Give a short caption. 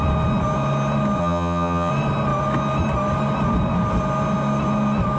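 JCB 48Z-1 mini excavator's diesel engine running steadily, heard from inside the cab, with a steady high whine over the low engine note. The low note swells and eases a little as the machine works.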